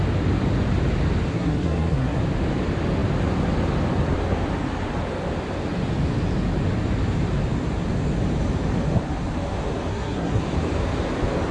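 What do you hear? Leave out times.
Steady city street ambience in the rain: a continuous hiss over a heavy, uneven low rumble of traffic, with no single event standing out.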